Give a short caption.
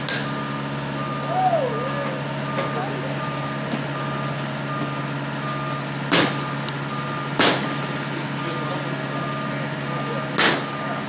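A mason's hammer striking a chisel against a block of building stone, dressing the rough quarried face into a rock face.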